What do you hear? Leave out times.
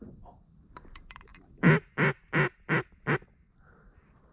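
A duck call blown close by.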